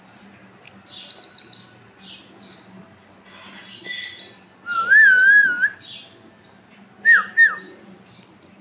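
Alexandrine parakeet calling: two loud, harsh calls about one and four seconds in, then a loud wavering whistle and two short falling whistles. Faint, high, repeated chirps run behind.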